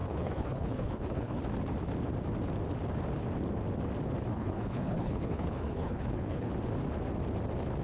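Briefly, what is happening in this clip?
Steady, loud wind rumble buffeting the microphone.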